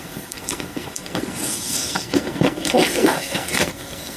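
Fingers and fingernails picking and scratching at clear packing tape on a cardboard box, with scattered light clicks and taps and a short scraping hiss of tape pulling away about halfway through.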